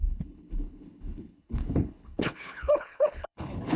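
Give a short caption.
Soft low thumps.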